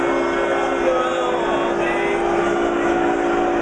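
Barbershop quartet of three men and a woman on baritone, holding one long, steady chord in close harmony, with lobby crowd chatter beneath.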